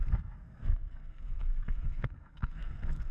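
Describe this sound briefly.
Wind buffeting the microphone as a mountain bike rolls fast down a gravel trail, with the rumble of tyres on loose gravel and frequent clicks and rattles from the bike over rough ground.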